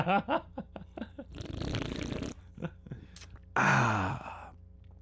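A man's voice making sounds that are not words: a short run of voiced sounds, a breathy hiss, a few small clicks, then a loud breathy groan that falls in pitch.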